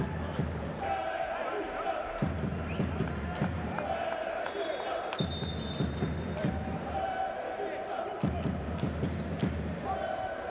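Arena crowd chanting in a repeating cycle about every three seconds, each chant line answered by a burst of fast, heavy drum beats. A brief high whistle-like tone sounds about five seconds in.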